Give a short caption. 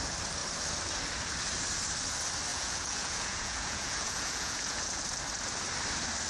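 Steady city road traffic: cars driving past with an even hiss of tyres and engine rumble.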